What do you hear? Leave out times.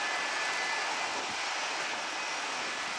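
Jet airliner engines running.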